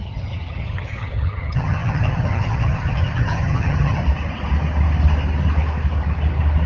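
Large road snowblower machine running: a heavy, steady low engine drone with a rushing noise over it, which comes in suddenly and much louder about one and a half seconds in after a fainter rumble.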